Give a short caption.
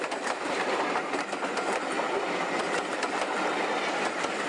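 GWR King class 4-6-0 steam locomotive 6024 passing.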